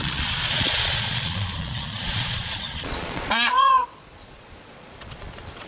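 A peacock giving one loud, short honking call about three seconds in, made of quick arching notes, over a steady low hum and hiss.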